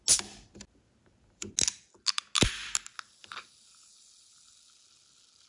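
Pull tab on an aluminium drink can being lifted: several sharp clicks, then the loudest crack near two and a half seconds in as the seal breaks. A short hiss follows and fades into a faint fizz of carbonation.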